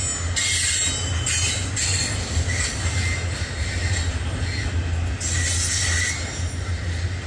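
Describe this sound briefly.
Double-stack freight cars rolling past with a steady low rumble and wheel noise.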